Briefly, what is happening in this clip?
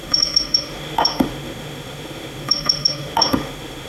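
Jeti DC-24 transmitter's short high key beeps as its menu is navigated: three runs of about three quick beeps, each run ending in a click of a key press with another beep.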